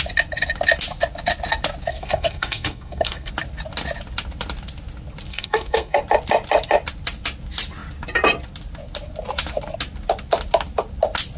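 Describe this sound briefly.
Large knife peeling and cutting a green papaya held in the hand, heard as short bursts of rapid scraping strokes, with a wood fire crackling.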